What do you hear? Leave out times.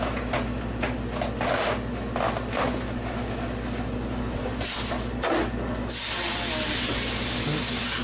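A latex balloon being blown up by mouth.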